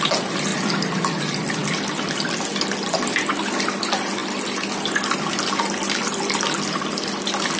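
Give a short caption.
Water trickling and splashing steadily down a small cement tabletop waterfall fountain into its stone-filled basin, circulated by a 9 W aquarium pump, with a faint steady hum underneath.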